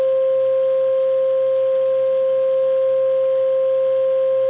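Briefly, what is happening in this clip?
A steady 528 Hz tone, the so-called solfeggio healing frequency, holding one pitch without change, with a fainter overtone an octave above.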